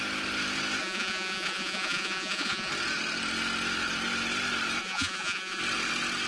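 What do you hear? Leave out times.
Quad bike engine running steadily while riding over a rough track.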